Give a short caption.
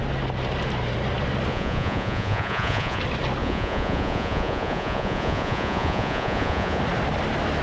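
ATV engine running under way.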